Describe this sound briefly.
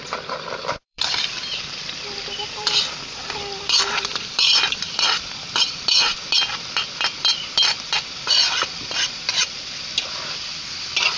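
Oil and spice paste sizzling in a pan with small taki fish (spotted snakehead), stirred with a metal spatula that clinks and scrapes against the pan.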